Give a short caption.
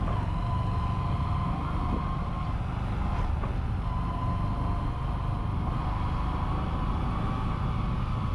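The engine of a road vehicle running steadily while driving, with a continuous low rumble.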